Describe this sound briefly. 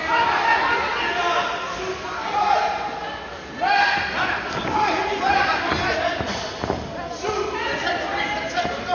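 Shouting voices from the crowd and ringside in a large hall, with repeated thuds and slaps from the boxing ring as the fighters exchange punches and move on the canvas.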